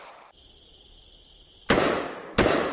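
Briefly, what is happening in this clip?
Ruger P95 9mm semi-automatic pistol fired as fast as possible to empty the magazine.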